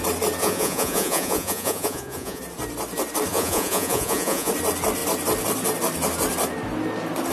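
Garlic cloves grated on a small handheld metal grater resting on a bamboo cutting board: quick, even grating strokes, about five a second, with a short pause about one and a half seconds in, stopping shortly before the end.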